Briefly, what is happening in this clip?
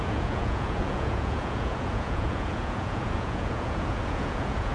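Steady rushing of a shallow stream running over stones, with no distinct events.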